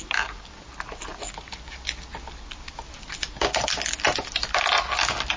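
Key being turned in a Zontes Tiger 125 motorcycle's ignition switch, with the keys on the ring jangling: a few isolated clicks, then a quick run of clicks and jingling about three and a half seconds in.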